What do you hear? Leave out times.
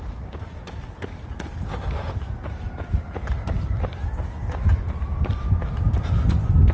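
Footsteps of a person walking on a paved path, with gusty low rumble from wind and handling on a handheld phone microphone.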